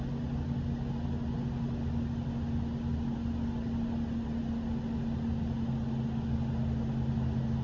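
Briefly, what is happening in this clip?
City bus heard from inside.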